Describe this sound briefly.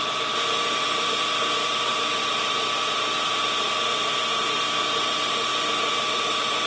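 Metal lathe running steadily while a carbide insert turns a tapered point on a spinning steel bar, a constant whine over the cutting noise.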